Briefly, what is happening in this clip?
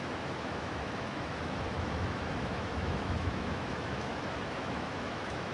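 Steady heavy rain falling, an even unbroken hiss.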